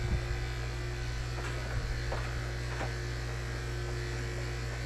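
Electric pet grooming clippers buzzing steadily as they shave a dog's matted coat, with a few faint clicks.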